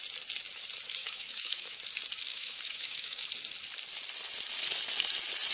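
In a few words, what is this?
frying food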